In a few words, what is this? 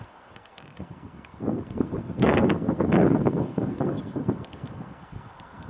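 wind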